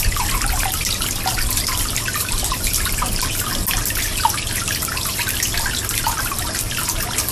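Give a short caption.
Water dripping from a leaking tap into a concrete sink: faint scattered drip ticks over a steady low hum and hiss.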